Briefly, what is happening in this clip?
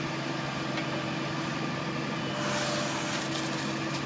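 Tractor engine running steadily, powering a Metal-Fach Z560 stationary bale wrapper as it turns a round bale in stretch film, with several long stretches of hissing.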